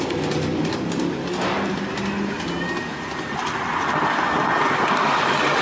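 Small steel wheels of a homemade wooden rail trolley rolling along a miniature backyard track, with sharp clicks as they cross the rails. The rolling grows louder from about three seconds in as the trolley comes closer, with thin squealing tones over it.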